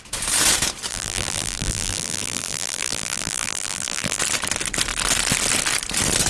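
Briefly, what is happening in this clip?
Scouring sponge scraped and rubbed close to a Blue Yeti microphone, in dense scratchy strokes.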